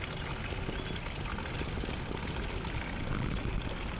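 Water trickling steadily, with a few faint ticks about three and a half seconds in.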